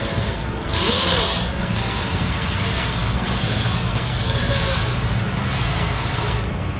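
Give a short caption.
Electric gear motors of a Volvo E160E RC excavator running slowly with a steady rasping whir: the battery is nearly flat, so the arm barely moves.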